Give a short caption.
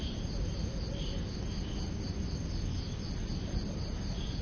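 Crickets trilling continuously: one steady, high-pitched, fast-pulsing chorus.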